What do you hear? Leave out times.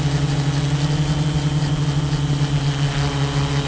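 Tarot 680 Pro hexacopter's six electric motors and propellers running in a steady, even hum in flight.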